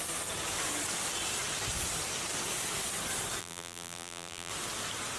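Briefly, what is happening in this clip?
Food sizzling steadily in a hot pan, with a few soft knocks.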